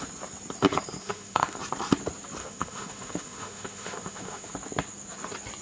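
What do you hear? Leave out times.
Irregular light taps and clicks of hands working a rubber seal into place around a new lock in a motorcycle side cover.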